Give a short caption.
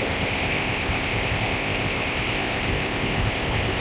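Waterfall pouring into a plunge pool: a steady, even rush of falling water.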